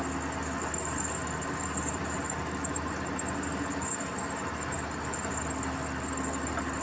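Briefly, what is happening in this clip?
Steady low drone of a vehicle's engine and tyres driving along a road, heard from inside the vehicle.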